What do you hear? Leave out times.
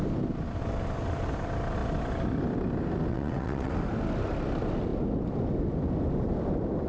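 Engine and propeller of an open ultralight aircraft running steadily in flight, a constant drone under heavy wind buffeting on the microphone.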